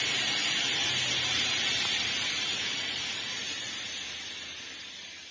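Steady, even hiss of background noise with no distinct events, fading out over the last two seconds or so.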